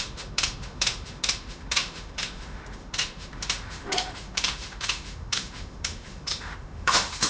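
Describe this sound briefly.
Wire mesh being handled and cut with snips.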